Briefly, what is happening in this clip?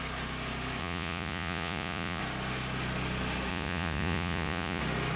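Band sawmill powered by a Honda GX390 single-cylinder petrol engine, running steadily while its band blade saws lengthwise through a log.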